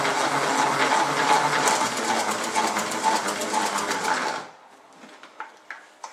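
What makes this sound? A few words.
salad spinner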